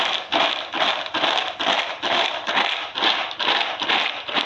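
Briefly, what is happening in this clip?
Peanuts being mixed with sugar syrup in a bowl, the nuts and utensil clattering against the bowl.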